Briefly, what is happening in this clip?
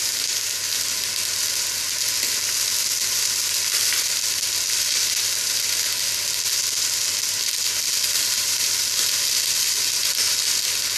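A piece of meat searing in a hot pan: a steady sizzle of fat and juices, dotted with small crackles and pops.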